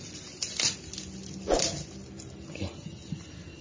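A piece of thin plastic being torn and handled by hand, a few sharp crinkling snaps scattered through, over the faint steady hum of a running mini electric heat gun.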